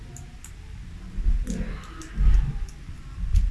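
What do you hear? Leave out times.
Small plastic Kinder Surprise toy pieces clicking and tapping as they are handled and fitted together by hand: scattered light clicks.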